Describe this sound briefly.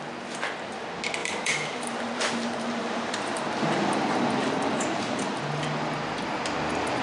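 Sharp metallic clinks of steel brake parts being handled as the caliper mounting bracket is set over the rotor and its bolts started by hand.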